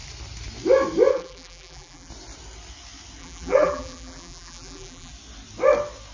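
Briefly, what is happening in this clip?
Food sizzling on a charcoal grill, a steady low hiss, broken by a dog barking now and then: a double bark.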